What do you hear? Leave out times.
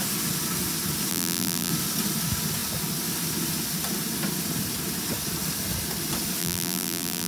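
Hamburger patties and hot dogs sizzling steadily on a grill.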